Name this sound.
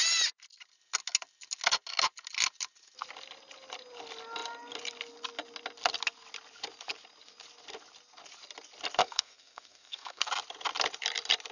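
connectors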